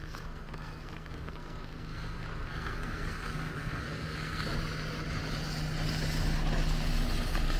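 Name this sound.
vehicle engine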